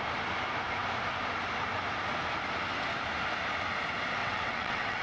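Long freight train of container flatcars rolling past across the river: a steady, even rushing noise with no distinct clicks or horn.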